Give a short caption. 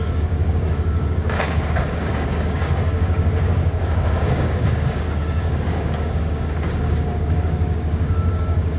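Hitachi excavator's diesel engine running steadily while its bucket crunches and scrapes a pile of twisted steel roofing, with a couple of sharper metal clanks and short metallic squeals.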